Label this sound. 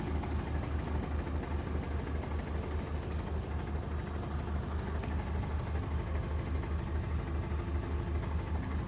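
truck engine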